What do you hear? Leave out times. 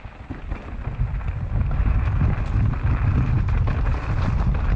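Wind buffeting the camera microphone as a hardtail mountain bike runs fast down loose rocky singletrack, its tyres crunching over gravel and the bike rattling over stones.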